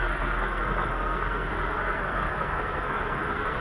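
Car driving on a rain-wet road, heard from inside the cabin: a steady hiss of tyres on wet asphalt over a low engine rumble. A single short click near the end.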